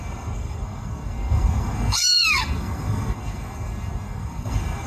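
A kitten meowing once, about two seconds in: a short, high mew that rises and then falls in pitch, over a low steady rumble.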